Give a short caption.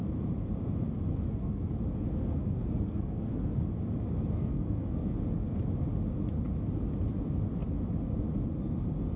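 Cabin noise inside a British Airways Airbus A319 climbing out after takeoff: the jet engines and the rush of air over the fuselage make a steady low rumble with no breaks, heard from a window seat over the wing.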